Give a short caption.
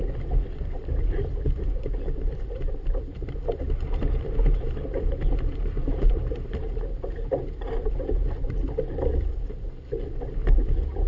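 Steady low rumble of wind and choppy water around a boat, rising and falling irregularly, with no distinct pitched engine note.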